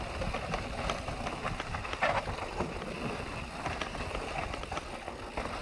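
Canyon Neuron full-suspension mountain bike rolling down a wet cobbled stone path: a steady low rumble from the tyres, with many small rattles and knocks as the wheels and frame go over the loose stones.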